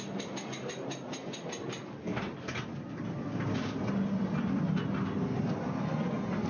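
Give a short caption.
A ghost train car running along its track, with a continuous rumble and clatter broken by knocks.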